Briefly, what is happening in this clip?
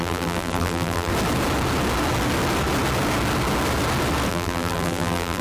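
A homemade noise instrument, a wooden box with motor-driven spinning discs and metal rods worked by hand, makes a loud, dense, unbroken noise drone. Two steady high tones run through a harsh, rumbling wash.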